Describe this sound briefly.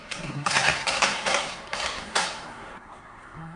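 Kitten mewing.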